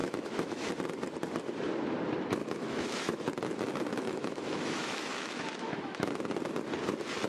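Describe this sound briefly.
Aerial fireworks display: a continuous, dense barrage of shell bursts and crackling stars.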